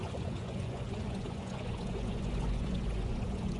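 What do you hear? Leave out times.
Steady rush of running water, with a faint low hum underneath.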